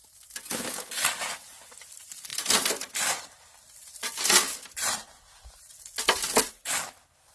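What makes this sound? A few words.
shovel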